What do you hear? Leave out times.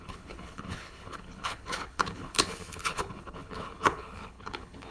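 Cardboard box and packaging handled by hand: rubbing and scraping.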